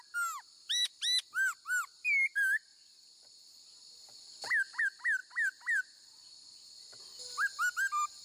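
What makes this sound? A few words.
songbird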